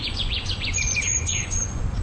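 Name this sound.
songbird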